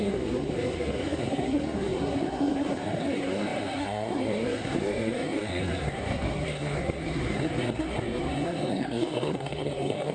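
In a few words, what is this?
motorcycle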